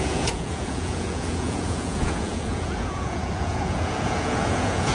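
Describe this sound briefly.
Tractors driving through a flooded ford: their diesel engines run under a steady rush and splash of water thrown up by the wheels and a loaded bale trailer.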